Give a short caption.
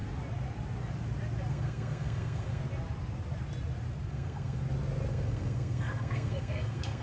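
Steady low rumble of street traffic, with voices chattering in the background.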